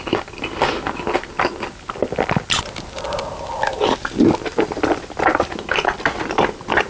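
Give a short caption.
Close-miked chewing of a mouthful of spicy tteokbokki.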